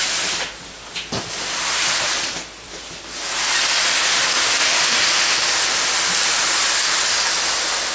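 Scraping, hissing noise in three stretches, the longest lasting about five seconds, with a few light knocks: a cardboard box being slid and moved over a wooden floor.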